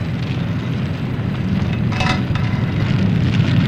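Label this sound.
rumble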